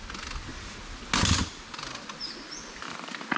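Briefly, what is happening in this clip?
Dirt bike engine being restarted after taking in creek water and having the water cleared through the spark-plug hole.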